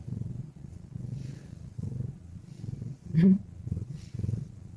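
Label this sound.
cat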